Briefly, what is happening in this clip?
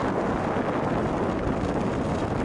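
Steady rush of wind buffeting the microphone of a camera mounted on a moving bicycle, with a low rumble beneath it and no breaks.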